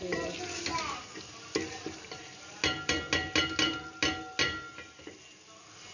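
Wooden spoon stirring a thick vegetable curry frying in ghee in an aluminium pot, with sizzling throughout. A quick run of ringing knocks from the spoon against the pot comes about two and a half to four and a half seconds in. This is the bhuna stage, the curry fried down after the ghee has separated.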